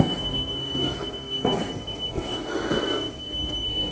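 Building fire alarm sounding a faint, steady, high-pitched continuous tone.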